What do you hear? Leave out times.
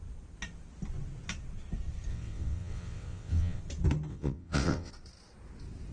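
Light metallic clicks and taps of a screwdriver and small parts on a Holley 390 cfm four-barrel carburettor being assembled.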